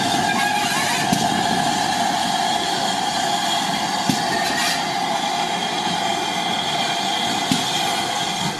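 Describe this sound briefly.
GWR 4300 class 2-6-0 steam locomotive No. 5322 hissing steam from its open cylinder drain cocks as it moves off.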